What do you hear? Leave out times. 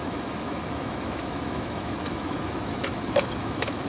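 Cab noise of a pickup truck driving slowly on a rough dirt trail: a steady rumble of engine and tyres on gravel.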